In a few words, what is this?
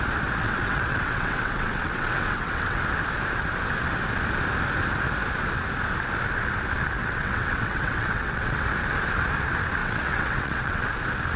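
boat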